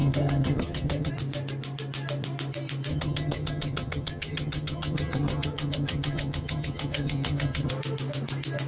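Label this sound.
tattoo removal laser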